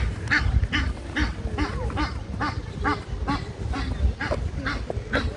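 Waterfowl calling in a long, even series of short calls, about two or three a second.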